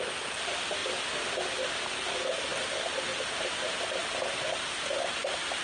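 Steady static hiss, with faint, broken gurgling of water in a kettle.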